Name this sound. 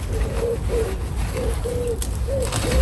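pigeon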